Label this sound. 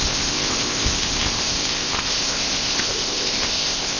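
running water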